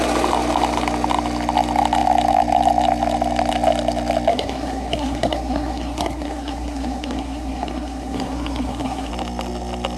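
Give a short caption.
Rushing, rattling noise.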